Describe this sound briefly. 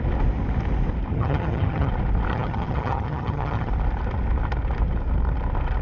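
Wind rushing over the camera microphone while a mountain bike rolls fast down a gravel forest track, with a steady rumble of tyres on the loose surface and many small rattles and knocks from the bike.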